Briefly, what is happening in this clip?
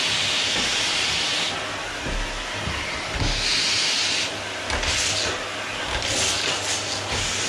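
Canister vacuum cleaner running.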